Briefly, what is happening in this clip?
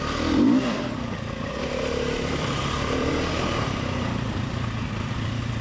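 KTM EXC single-cylinder four-stroke enduro motorcycle engine running under throttle.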